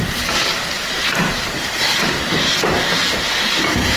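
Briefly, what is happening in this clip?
A wooden spoon stirring and pressing stiff ugali (maize-meal porridge) in a stainless-steel saucepan.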